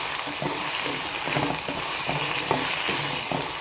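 Diced potatoes sizzling in hot oil in an earthenware cazuela, stirred with a wooden spoon that gives short scrapes and knocks against the pot over the steady hiss.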